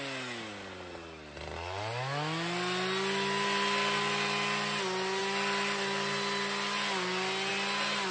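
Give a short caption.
Husqvarna 545RX two-stroke brushcutter running at high revs as its blade cuts through thick giant hogweed stalks. The engine bogs down under load and revs back up several times.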